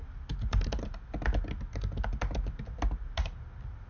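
Typing on a computer keyboard: a quick, uneven run of key clicks lasting about three seconds as a short command is typed.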